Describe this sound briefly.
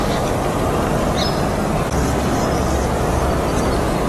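Acorn woodpeckers calling.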